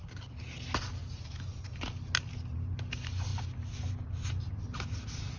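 Handling noise from a pair of black plastic sunglasses being turned over and set down on trouser fabric: scattered sharp clicks and short rustles, over a steady low hum inside the vehicle cabin.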